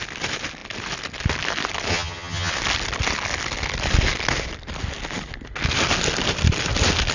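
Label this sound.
plastic bag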